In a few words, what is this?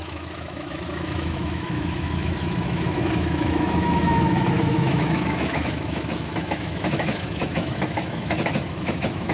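passenger train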